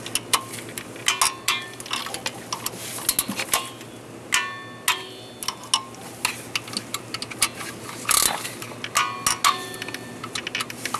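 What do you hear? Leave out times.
Torque wrench clicking as each bolt is rechecked at 106 inch-pounds: irregular sharp clicks, some with a short metallic ring. Each click marks a bolt reaching its set torque.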